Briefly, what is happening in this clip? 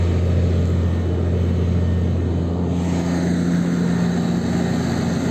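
Tractor's diesel engine running steadily under load while pulling a maize seeder across the field.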